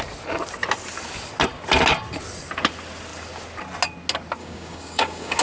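Metal clicks and clunks from an aluminium whisker pole and its stainless bracket being handled and fitted at the mast, about seven separate knocks with the loudest pair around one and a half seconds in.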